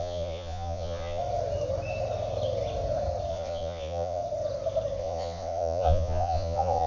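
Many caged derkuku (spotted doves) cooing at once, their overlapping coos merging into a continuous chorus.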